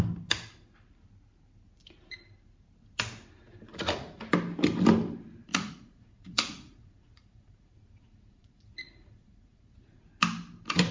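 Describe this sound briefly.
A UK 13 A plug on a test lead being pushed into and pulled out of plastic socket outlets, with the sockets' rocker switches flicked on and off.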